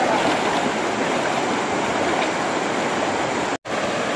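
Shallow stream running steadily over stones, a continuous rushing of water that cuts out for a split second near the end.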